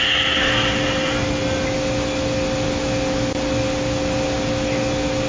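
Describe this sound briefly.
Room tone with a steady, even hum.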